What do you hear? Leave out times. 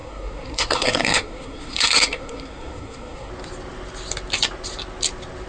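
A deck of oracle cards being shuffled by hand.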